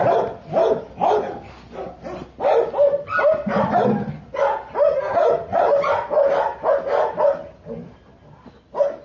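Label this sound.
dog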